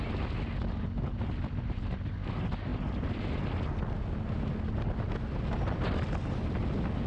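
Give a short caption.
Wind buffeting the microphone of a motorcycle on the move, over the steady drone of its engine.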